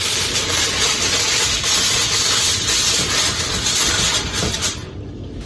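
Aluminium foil crinkling and crackling as it is spread over a pan and crimped around the rim by hand. The crackling stops about four and a half seconds in, leaving only faint handling noise.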